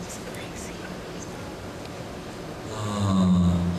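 Low hall background, then about three seconds in a man's low, drawn-out hum into a handheld microphone, a thinking sound before he starts to answer.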